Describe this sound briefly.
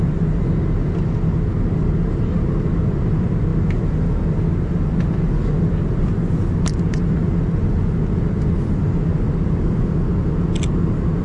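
Steady, loud rumble of engine and air noise heard inside the cabin of a Boeing 787-9, unchanging throughout.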